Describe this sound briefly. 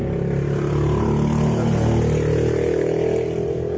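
A motor vehicle engine running loudly.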